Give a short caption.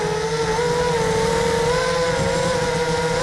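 Small radio-controlled aircraft's electric motors and propellers whining, heard from a camera on board.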